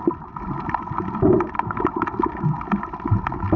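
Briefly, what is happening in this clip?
Underwater sound picked up by a snorkeler's camera.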